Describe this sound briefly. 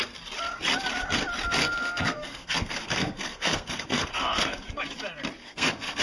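Solid stainless steel barnacle scraper scraping barnacles off a fiberglass boat hull in quick, repeated strokes.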